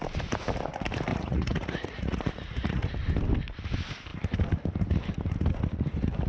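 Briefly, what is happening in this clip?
A horse galloping, heard from the saddle: quick hoofbeats on turf with the rumble of wind and movement on the microphone.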